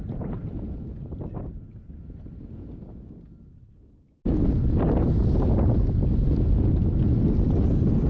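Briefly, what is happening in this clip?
Wind buffeting the microphone on an open boat deck, a low rumbling noise.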